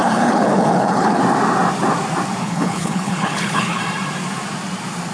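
Steady motor-vehicle engine noise that fades gradually over the last few seconds, with a faint high-pitched call about three and a half seconds in.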